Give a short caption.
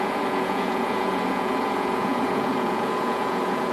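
Steady hum and whine of small motors in radio-controlled model boats running on the water.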